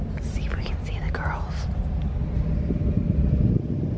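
Brief whispering in the first two seconds over a steady low rumble of camera handling noise. The rumble grows louder and cuts back shortly before the end.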